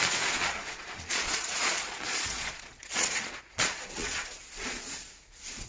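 Loose coop bedding being poured out and spread on the shed floor: a rustling hiss that comes in several swells.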